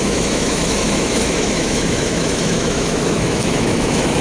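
Heavy truck's diesel engine running steadily, heard from inside the cab.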